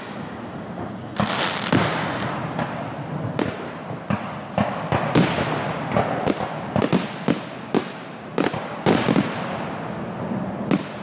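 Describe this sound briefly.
Aerial fireworks shells bursting in a dense, fast barrage of sharp bangs, with crackling in between.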